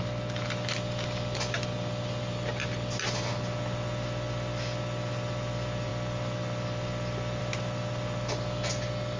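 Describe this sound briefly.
Steady electrical hum from the microsoldering bench equipment, with scattered light clicks and taps of a small part being handled with tweezers.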